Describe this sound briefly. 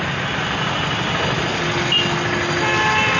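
Steady rumble of heavy machinery and road traffic.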